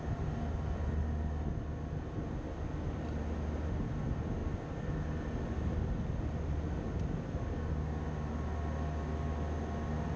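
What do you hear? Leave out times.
Steady, loud drone of running machinery.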